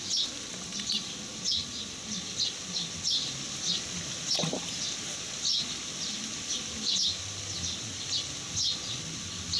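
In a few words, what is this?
bird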